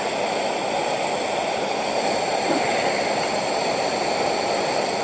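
Pressurized MSR Simmerlite liquid-fuel stove, converted to burn denatured alcohol through a lathe-turned jet, running at full flame with a steady, even rushing hiss.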